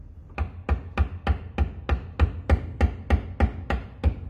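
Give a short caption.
Mallet striking a woodcarving gouge as it cuts into a wooden sculpture.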